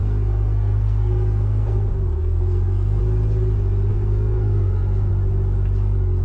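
Four-wheel drive's engine running steadily under light load at low speed on a dirt track, heard from inside the cab as a loud, low drone. The engine note drops slightly about two seconds in.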